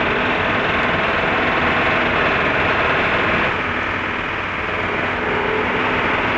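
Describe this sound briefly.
Steady hiss and hum of an early film sound recording, with no distinct events. Its level shifts a few times.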